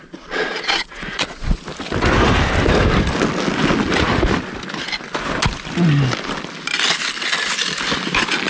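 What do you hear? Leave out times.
Ice tools striking into rime ice: a string of sharp, irregularly spaced strikes with crunching and scraping of the ice between them.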